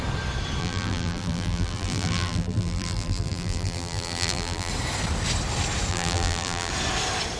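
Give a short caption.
Business jet arriving: its turbine whine, several high tones, slides slowly down in pitch.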